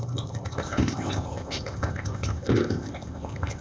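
Chicken curry in oily masala sizzling and spluttering in a wok with ground spinach paste just added: a scatter of small pops and ticks. A steady low hum runs underneath, and a single knock, the loudest sound, comes about two-thirds of the way through.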